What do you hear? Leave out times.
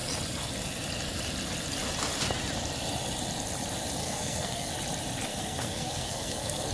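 Steady hiss of a two-burner propane camp stove, with meat and eggs frying in a cast iron skillet.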